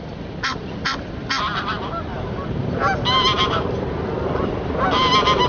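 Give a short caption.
Canada geese honking: a run of short honks.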